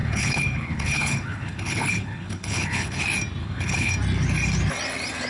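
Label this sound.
tapping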